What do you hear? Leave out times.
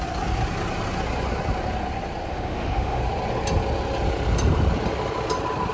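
A BMC truck's diesel engine running steadily at idle.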